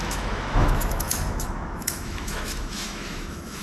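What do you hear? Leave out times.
Grooming scissors snipping the hair around a dog's paw pads, in quick runs of small sharp clicks.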